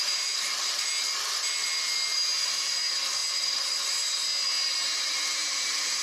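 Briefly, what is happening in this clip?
A few light knocks and clicks as a file piece is clamped in a steel bench vise.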